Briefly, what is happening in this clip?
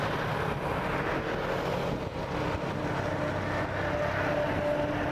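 Steady rush of wind and road noise while riding a motorbike in traffic.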